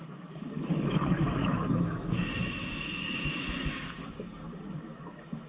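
A scuba diver's breathing through a regulator, heard underwater: a rush of exhaled bubbles starting about half a second in, then a steady hiss of inhaled air that stops just before the end.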